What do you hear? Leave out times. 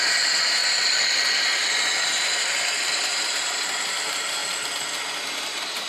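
HO-scale Rapido EMD E8A model locomotive running with its onboard ESU LokSound decoder playing diesel engine sound through a small speaker as it pulls passenger cars past. The sound eases off a little as the train moves away.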